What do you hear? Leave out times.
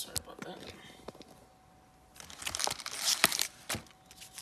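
Foil-wrapped trading card packs crinkling and clicking in short, irregular bursts as they are handled and stacked on a table.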